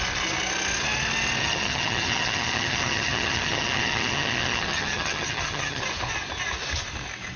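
Drill-driven drum drain auger spinning its cable in a kitchen sink drain line clogged with grease: a steady motor whine that steps up in pitch about a second in, then winds down from about five seconds, with a sharp knock near the end.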